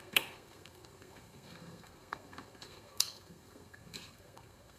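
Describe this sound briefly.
Close-miked eating of a sauced buffalo wing.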